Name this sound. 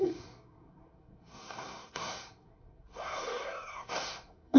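baby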